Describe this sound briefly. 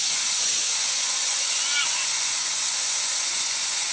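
MAP gas hand torch burning with a steady hiss as it heats a clamped 1/8-inch steel strap for bending.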